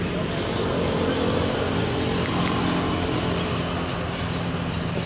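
A motor vehicle engine running steadily nearby, heard as a continuous low hum that drifts slightly in pitch.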